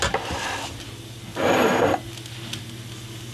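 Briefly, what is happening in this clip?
Steady low hum in a kitchen.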